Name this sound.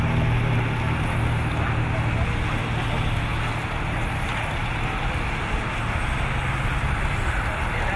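motorcycle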